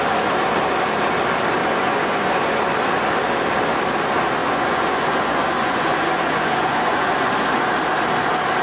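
Tecnam Sierra light aircraft's Rotax 912 flat-four engine and propeller droning steadily in flight, heard inside the cockpit along with rushing airflow noise.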